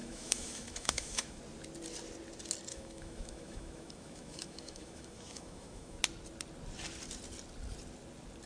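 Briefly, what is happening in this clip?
Rustling and crinkling of dry tinder and thin kindling sticks being handled and stacked on a fire lay, with scattered light clicks and snaps.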